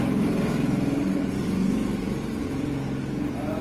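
Low, steady hum of a motor engine running, easing off slightly toward the end, over the light scratch of a graphite pencil shading on paper.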